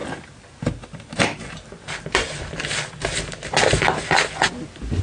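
Kitchen handling sounds as a mixing bowl is worked and tipped on a wooden worktop: a series of sharp knocks and clinks, coming thicker about four seconds in.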